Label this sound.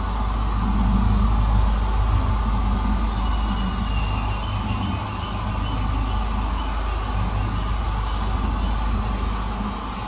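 aircraft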